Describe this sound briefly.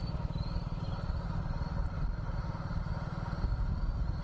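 Motorcycle riding along a road at night.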